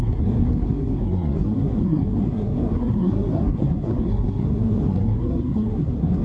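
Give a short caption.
Boeing 737-800's CFM56 turbofan engines at takeoff thrust, heard from inside the cabin.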